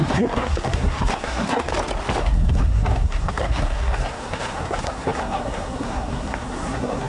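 Running footsteps of trail runners on a dirt mountain path, quick short steps passing close by through the first few seconds, with a low rumble around the third second. The steps then fade into a quieter, steady outdoor background.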